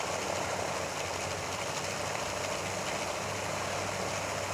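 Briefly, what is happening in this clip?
Lockheed Super Constellation's four Wright R-3350 radial piston engines running steadily at low power, a low pulsing drone with a broad rush of propeller and exhaust noise.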